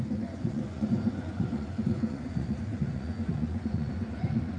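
Classic cars creeping past at walking pace, a 1960s Cadillac convertible and a 1970s Chevrolet pickup truck, their engines giving a steady low rumble with an uneven pulsing.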